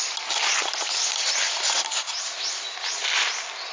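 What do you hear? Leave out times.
Outdoor ambience with irregular short rustles and crackles, some coming in quick runs, over a steady background hiss.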